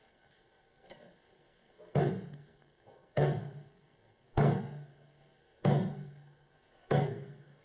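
A large drum struck five times in a slow, even beat, about one stroke every 1.2 seconds, each stroke ringing out briefly.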